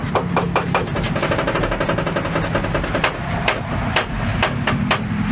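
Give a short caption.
Loose drive shaft of a non-running Subaru Legacy wagon spinning and banging against the ground as the car rolls, over a low steady rumble.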